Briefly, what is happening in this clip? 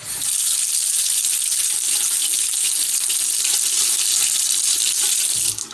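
Tap water running steadily into a bathroom sink and swirling around the drain.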